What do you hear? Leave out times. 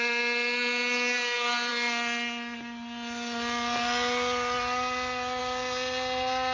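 Small two-stroke K&B Torpedo .19 glow engine on a free-flight model plane running with a steady, high-pitched buzz.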